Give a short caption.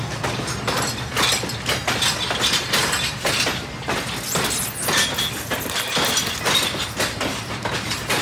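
Passenger coaches of a train rolling slowly past close by, their wheels clicking over rail joints in quick, uneven succession.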